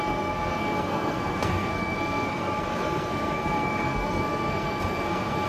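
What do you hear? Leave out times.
MD 902 twin-turbine helicopter in flight, heard from inside the cockpit: a steady turbine whine of several held high tones over a constant rush of rotor and airflow noise.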